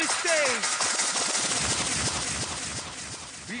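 Hardcore rave track on the PA: a pitched sample swoops down twice in the first second, then a fast machine-gun-like drum roll that gradually fades. An MC starts shouting at the very end.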